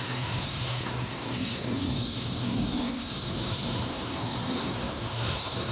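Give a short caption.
Birds chirping and calling in dense trees. Many quick high chirps run throughout.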